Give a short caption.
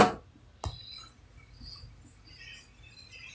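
A few sharp clicks and knocks.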